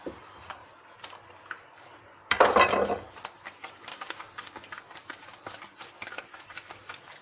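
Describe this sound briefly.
Long thin wooden rolling pin rolling out lavash dough on a floured tray, with irregular knocks and clicks as the pin bumps the tray and counter.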